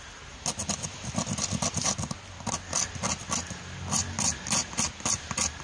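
Serrated blade of a Gerber Suspension multitool scraping a fatwood stick to raise tinder fluff, in quick short strokes, several a second, starting about half a second in.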